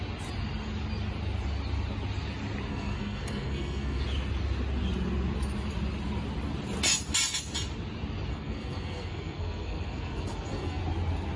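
Honda MSX 125's single-cylinder four-stroke engine idling steadily with a low rumble. A little past halfway there is a brief, loud hissing burst.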